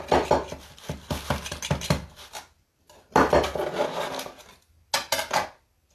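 A metal knife scraping and clinking around the inside of a metal baking pan, loosening freshly baked, still-hot bread from it. There are two runs of scraping, then a few sharp clicks about five seconds in.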